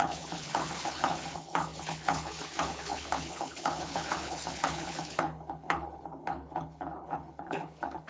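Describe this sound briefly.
Wooden pestle churning and grinding a wet, milky herbal mixture in a large ceramic mortar.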